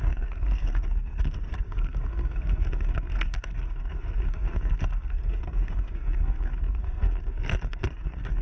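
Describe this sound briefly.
AC Mayan off-road mobility scooter riding over rough grass and a dirt track, heard through its handlebar-mounted camera: a steady low rumble of wind buffeting and ground vibration, with scattered knocks and rattles as it goes over bumps.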